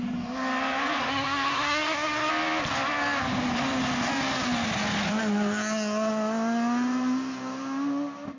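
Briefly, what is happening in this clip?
Renault Clio S1600 rally car's 1.6-litre four-cylinder engine revving hard, its pitch rising and falling through gear changes and lifts as it drives a tarmac stage.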